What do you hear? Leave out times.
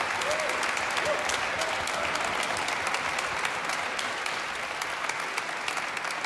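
Audience applauding, many hands clapping at once, gradually growing quieter.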